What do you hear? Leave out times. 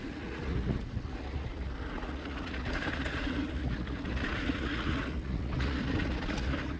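Wind rushing over the microphone and a mountain bike's tyres rolling fast on a dry dirt trail, with a steady low hum and rougher stretches where the ground gets bumpier.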